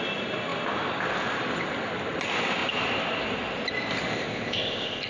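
Badminton rally: sharp racket strikes on the shuttlecock, about five from halfway through, with short squeaks of shoes on the court floor, over a steady background noise of the hall.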